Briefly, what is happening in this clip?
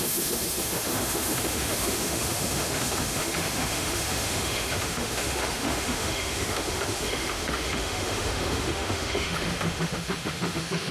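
Two-foot-gauge steam train of Bridgton & Saco River No. 7 passing, with steam hissing and a quick steady clickety-clack of wheels over rail joints.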